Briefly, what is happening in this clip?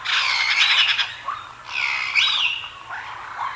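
Several birds calling together in overlapping chirps, whistles and gliding notes, a bird chorus with no one call dominating.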